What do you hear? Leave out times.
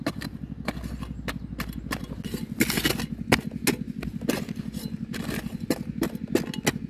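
Vegetable stems being cut.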